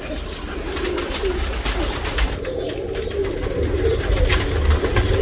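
Domestic pigeons cooing in a loft, over a steady low rumble.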